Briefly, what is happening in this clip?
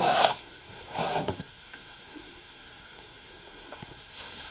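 Needle and a single strand of embroidery floss drawn through fabric stretched in a hoop.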